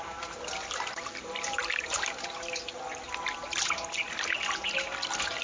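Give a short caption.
Water splashing and sloshing in a stainless steel bowl as hands rub and turn raw pig liver to wash it, with irregular wet slaps and drips.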